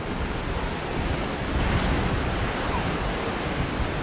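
Ocean surf washing and breaking on the shoreline rocks, with wind buffeting the microphone.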